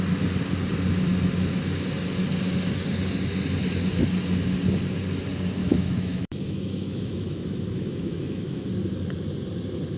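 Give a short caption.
Kubota DC-105X combine harvester's diesel engine running steadily under load as it harvests rice: a continuous low drone with a steady hum.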